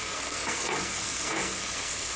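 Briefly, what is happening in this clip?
Chopped tomatoes and shallots sautéing in hot oil in an aluminium pressure cooker.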